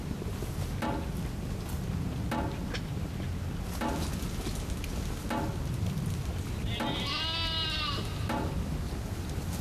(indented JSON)
{
  "title": "Beselich Niedertiefenbach - meadow at night, sheep, electric fence",
  "date": "2012-07-01 23:25:00",
  "description": "meadow with sheep, quiet summer night, sound of a electric fence generator. huge impact of a single car driving by",
  "latitude": "50.45",
  "longitude": "8.14",
  "altitude": "230",
  "timezone": "Europe/Berlin"
}